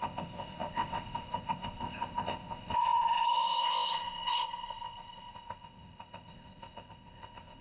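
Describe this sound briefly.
Small narrow-gauge steam locomotive working along the line with steady exhaust beats.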